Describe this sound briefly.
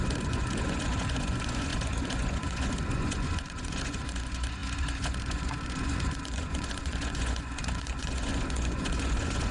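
Wind rushing and buffeting over the microphone of a camera on a road bike descending at speed, mixed with tyre noise on tarmac, steady throughout with a faint steady whine above it.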